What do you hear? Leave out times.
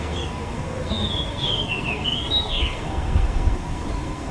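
Common myna singing: two runs of quick, varied whistled notes, many sliding down in pitch.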